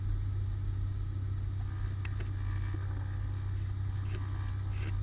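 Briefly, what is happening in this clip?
Cessna 210 Centurion's piston engine running steadily at low power, heard inside the cabin as an even low drone, with a few faint ticks.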